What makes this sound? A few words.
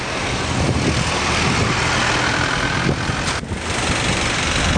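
wind noise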